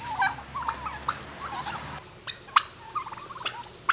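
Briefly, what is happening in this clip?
A flock of domestic turkeys calling.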